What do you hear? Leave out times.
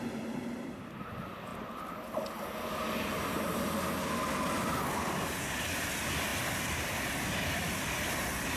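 DB Class 146 electric locomotive hauling double-deck regional coaches approaches and passes close by.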